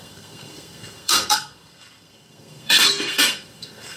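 Metal utensils clanking against a metal cooking pot: two sharp knocks about a second in, a longer clatter about three seconds in, and another knock near the end.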